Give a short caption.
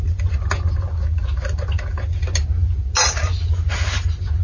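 Small metal clicks and light scraping as screws are worked out of a 1930s Hammond Riviera clock's housing with a screwdriver.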